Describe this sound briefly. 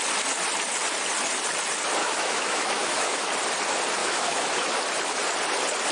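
Shallow rocky river rushing steadily over boulders and stones, a continuous hiss and splash of white water.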